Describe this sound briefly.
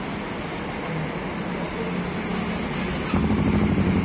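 Kawasaki Ninja 650 parallel-twin engine running through an aftermarket slip-on exhaust that is being test-fitted for its sound. It starts lower.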